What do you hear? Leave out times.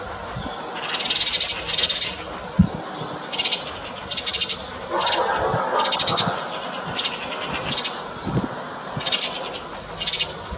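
Insects stridulating.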